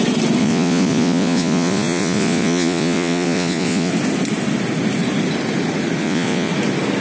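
Steady road traffic noise from passing cars and motorbikes, with an engine hum that fades about one and a half seconds in.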